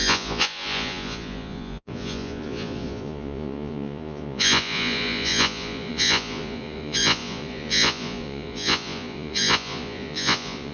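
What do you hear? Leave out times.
Cold welding machine firing its arc in short pulses, each a brief sharp zap, while filler wire is fed to fill sand holes in a weld seam.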